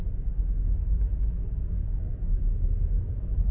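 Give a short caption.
Street noise: a steady low rumble like road traffic.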